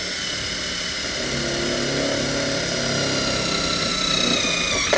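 Cordless drill driving a self-tapping screw into a stainless steel sheet. The motor's whine slowly drops in pitch as the load builds, then it stops abruptly with a short knock near the end.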